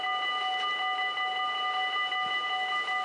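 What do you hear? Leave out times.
Dutch AKI level-crossing bells ringing continuously. A train comes through at speed.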